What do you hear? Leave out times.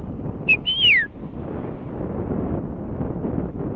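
Outdoor rumble with wind buffeting the phone's microphone.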